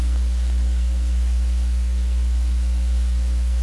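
Steady low electrical hum with a few faint higher overtones, typical of mains hum picked up in the recording chain.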